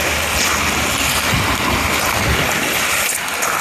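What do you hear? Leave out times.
Wind rumbling on the microphone over the wash of gentle surf at the shoreline.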